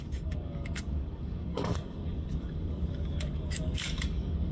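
Gunshots in an indoor firing range: a quick loud cluster a little under two seconds in, then a few more sharp cracks in fast succession around three and a half to four seconds in, over a steady low hum.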